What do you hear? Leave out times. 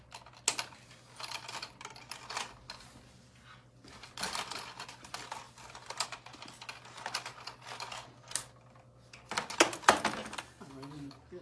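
Irregular clicks, taps and knocks of hand tools and metal parts as an electrician works on a metal electrical box on a table.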